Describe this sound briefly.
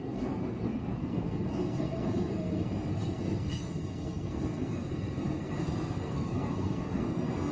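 An electric commuter train passing close by over a level crossing.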